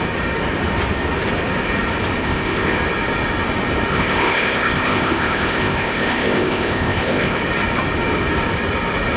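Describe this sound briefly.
Freight train cars rolling past: boxcars, covered hoppers and tank cars, giving a steady rumble of steel wheels on rail.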